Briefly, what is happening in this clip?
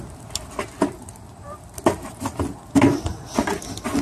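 Scattered, irregular clicks and knocks, about a dozen.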